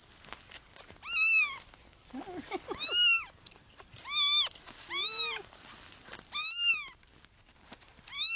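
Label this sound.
kitten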